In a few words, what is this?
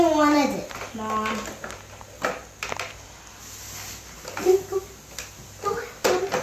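children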